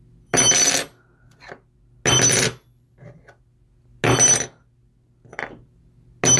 Sound effects > Objects / House appliances
METLImpt-Samsung Galaxy Smartphone, CU Metal Wrench, Drop Nicholas Judy TDC
A metal wrench drop.
drop, foley, metal, Phone-recording, wrench